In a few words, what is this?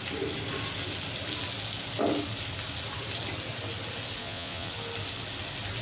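frying food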